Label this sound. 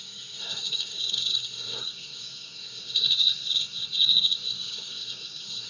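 cricket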